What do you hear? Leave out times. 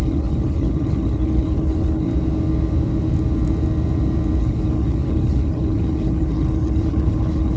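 Airliner's jet engines spooling up to takeoff thrust.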